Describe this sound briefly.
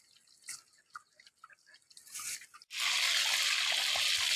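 Fish frying in oil in a wok.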